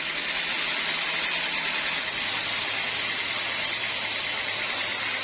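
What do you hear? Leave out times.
Band sawmill running steadily, its blade cutting lengthwise through a teak log, with a steady high-pitched whine over the machine noise.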